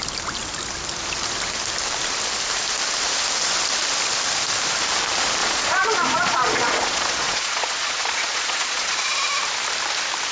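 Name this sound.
rain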